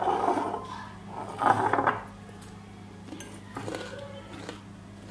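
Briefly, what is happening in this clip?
Metal fork clinking and scraping against a glass bowl while tossing chopped salad vegetables.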